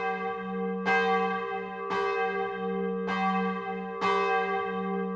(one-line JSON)
{"title": "Gallardon, France - Gallardon bell", "date": "2010-04-08 12:01:00", "description": "The bell of the magnificent Gallardon church.", "latitude": "48.53", "longitude": "1.69", "timezone": "Europe/Paris"}